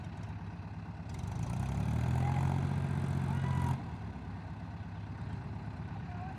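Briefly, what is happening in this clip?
Diesel engines of a farm tractor and a backhoe loader running steadily with a deep hum.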